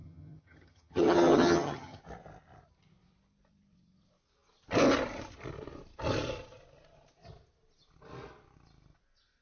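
Tiger roaring: one loud roar about a second in, two more around the five- and six-second marks, then a couple of fainter, shorter ones.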